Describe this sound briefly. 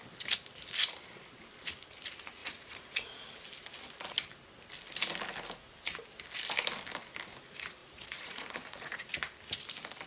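Lemon halves pressed and twisted on a glass reamer juicer, with irregular wet squishing and juice dripping.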